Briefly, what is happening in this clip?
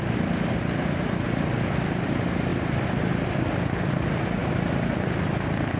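A Lockheed P2V Neptune airtanker's Wright R-3350 radial piston engine running steadily just after start-up, its four-blade propeller turning.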